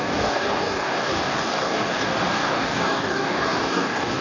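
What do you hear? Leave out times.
ATV (four-wheeler) engine running as it rides along a dirt road, its pitch shifting with the throttle.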